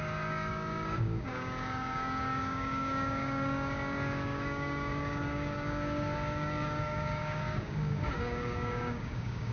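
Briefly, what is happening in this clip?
Car engine heard from inside the cabin, accelerating through the gears.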